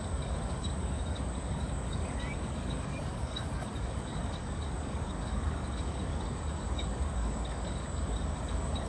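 Steady outdoor background noise dominated by a low rumble, with a faint continuous high-pitched whine above it.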